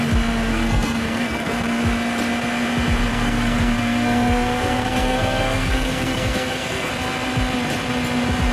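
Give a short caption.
Yamaha R6's 599 cc four-cylinder engine running at steady speed in a tunnel: a constant engine whine.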